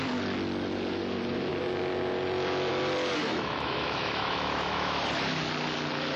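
Vintage racing motorcycle engine running hard at high revs. Its pitch drops sharply about three seconds in, then climbs again, with another change in pitch near the end.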